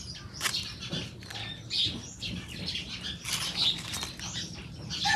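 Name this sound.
rooster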